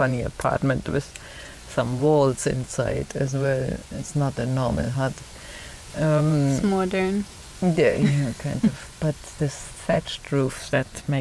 in the grounds of Tusimpe Mission, Binga - i am a girl from Binga...
...we are sitting with Chiza Mwiinde in front of a large hut on the grounds of Tusimpe Catholic Mission the thatched roof offers a nice shade to linger and hides us just about enough from a strong wind which is – as you’ll hear – playing wildly with the dry leaves and bushes around Chiza was born in Binga, a place at the back of beyond as some say, and is now studying geo-sciences at Smith College in the US. We worked together at the local womens organisation Zubo Trust, Chiza as an Intern, me as a multimedia volunteer. I was intrigued by her art of storytelling, especially about rocks, her research so I enticed her into this long interview to share her story with us, her journey as a girl from rural Binga becoming a woman geo-scientist .